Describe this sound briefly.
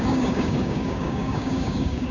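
Freight cars of a Union Pacific manifest train rolling past at close range: a steady rumble with wheels clattering over the rail, while the crossing's mechanical bell keeps ringing.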